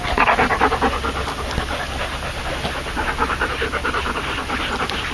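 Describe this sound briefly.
A dog panting hard close to the microphone, in quick, even breaths that carry on steadily.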